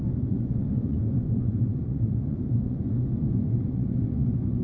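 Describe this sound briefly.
Steady low rumble of engine and airflow noise inside the cabin of an Airbus A330-300 airliner in flight, descending toward landing.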